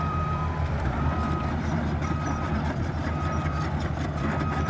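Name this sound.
reversing alarm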